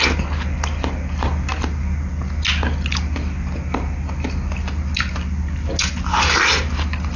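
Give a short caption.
Biting into and chewing watermelon flesh close to the rind: short wet crunches at irregular intervals, a few louder ones, over a steady low hum.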